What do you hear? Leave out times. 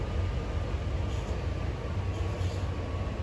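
Inside an MTR Kwun Tong Line C-train car as the train pulls out of a station into the tunnel: a steady rumble of wheels on rail with a faint electric traction whine.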